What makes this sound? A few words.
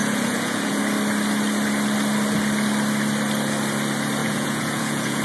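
engine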